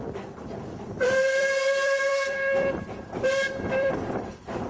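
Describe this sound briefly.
Narrow-gauge steam train.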